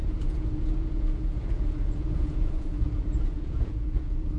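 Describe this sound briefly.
Steady low rumble in the cabin of a Boeing 777-200 rolling along the runway after landing, from its engines and wheels.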